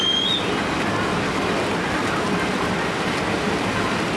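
Steady rain-like hiss of many swimmers' arm strokes splashing in the river. A short, high whistle sounds at the very start, rising briefly then holding for about half a second.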